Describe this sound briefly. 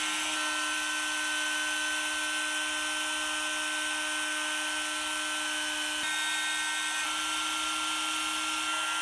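The rotary-tool spindle of a small 3D-printed CNC mill running at a steady high whine while its fine bit carves a relief into wood.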